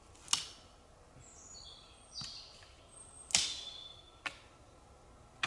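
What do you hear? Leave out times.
Songbirds singing short high chirps, with six sharp cracks of twigs and dry leaves under a person's boots on the forest floor.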